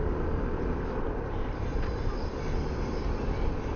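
Yamaha NMAX 155 scooter under way at a steady road speed: a constant rumble of wind and road noise, with the single-cylinder engine's steady drone underneath.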